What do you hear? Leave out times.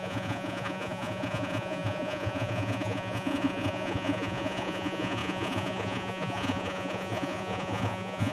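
Diesel engine of a JCB 3DX backhoe loader running steadily at the worksite, with a faint steady whine over the hum.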